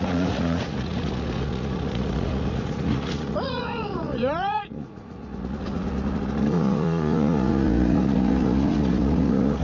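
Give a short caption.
Gas Gas EC200 two-stroke dirt bike engine running and revving up and down.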